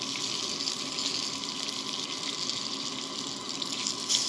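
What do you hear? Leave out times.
Bacon sizzling steadily in a cast-iron skillet on a propane camp stove. A handful of short metal clinks ring out as tongs and a spatula turn the strips against the pan.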